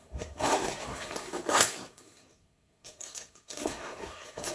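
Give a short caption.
A sling bag being handled: irregular rustling and crinkling of its fabric and plastic, with a few sharp clicks.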